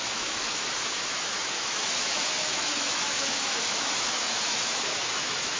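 Steady rush of a large waterfall: an even hiss of falling water with no breaks, a little louder about two seconds in.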